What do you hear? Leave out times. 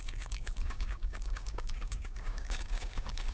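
Chewing and crunching of a crispy-coated fried burger, with irregular crisp crackles as the coating breaks between the teeth.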